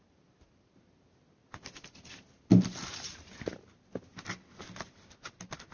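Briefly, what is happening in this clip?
Hands handling an open plastic Blu-ray case and a paper insert card.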